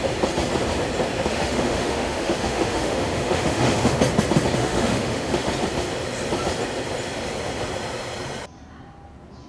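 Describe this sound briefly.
Freight train of tank wagons hauled by an EF65 electric locomotive crossing a steel truss railway bridge: a steady rush of wheels on rail with rapid clickety-clack as the wheels pass over the rail joints, rising as the locomotive comes close.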